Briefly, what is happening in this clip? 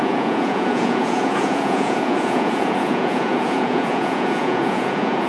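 Running noise of a Fukuoka City Subway 2000 series train with Hitachi GTO inverter drive, heard from inside the car. A steady rumble of wheels on rail carries faint steady whining tones at an even speed, with light rapid clicking from the track.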